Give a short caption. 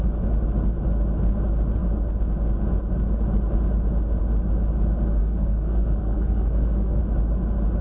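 Car engine idling steadily, heard from inside the stationary car's cabin as an even, unchanging rumble.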